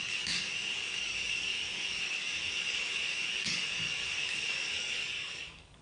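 Gas hissing from an old blowtorch's open nozzle, a steady hiss with a whistling tone, while a lighter is struck at it three times with sharp clicks; the torch has not caught. The hiss cuts off near the end as the valve is closed.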